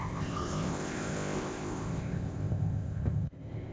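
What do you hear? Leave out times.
A motor vehicle's engine passing by.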